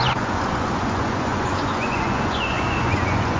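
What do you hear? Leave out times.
Outdoor ambience: a steady background hiss with small birds chirping on and off, over a low steady hum.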